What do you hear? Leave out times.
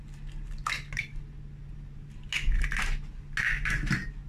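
Eggs being cracked into a stainless steel mixing bowl: several sharp taps and crunches of breaking shell, one egg after another.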